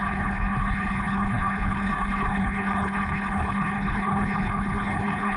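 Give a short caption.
IAME Leopard 125cc two-stroke kart engine running steadily under way, its pitch climbing slowly and evenly.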